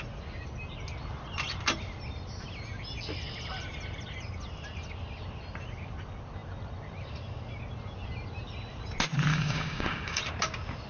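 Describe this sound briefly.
PCP air rifle shots.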